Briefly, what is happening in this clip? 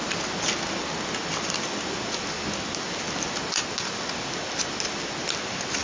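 Thin gold foil of a chocolate-coin wrapper crinkling and crackling in small clicks as fingers fold its corners in, two sharper crackles standing out, over a steady hiss.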